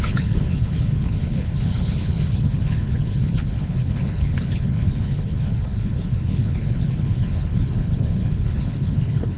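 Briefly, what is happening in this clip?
Steady, high-pitched insect chorus, like crickets, over a low steady rumble. Two sharp clicks stand out.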